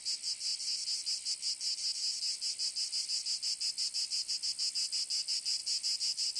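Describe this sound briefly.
Cicadas buzzing: a steady high, finely pulsing insect drone.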